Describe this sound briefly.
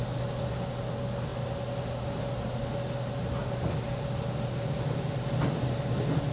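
On-board sound of a JR East 205 series electric commuter train.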